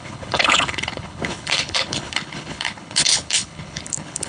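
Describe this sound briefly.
Irregular clicks, clinks and taps of a machined aluminium block and small metal parts being handled and turned over by hand on a wooden workbench, with a few sharper knocks.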